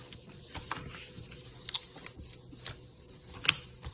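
Hands pressing and smoothing a paper panel onto a cardstock journal page: soft paper rustling with a few light ticks and brushes.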